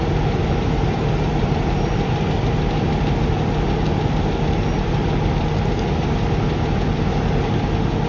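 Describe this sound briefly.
An engine idling steadily: a continuous, even low hum with no changes in speed.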